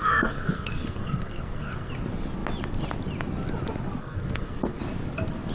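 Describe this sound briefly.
A bird calling in a series of short repeated calls.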